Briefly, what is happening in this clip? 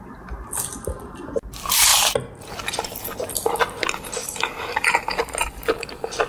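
Close-up eating of McDonald's chicken nuggets: several loud, short crunches as the breaded nuggets are bitten, with quieter crackly chewing between the bites.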